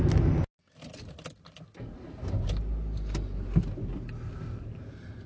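Engine and road noise inside a moving vehicle's cab, under the tail of a man's words, cut off abruptly about half a second in. It is followed by a much quieter stretch of low engine hum with small clicks and rattles inside the cab.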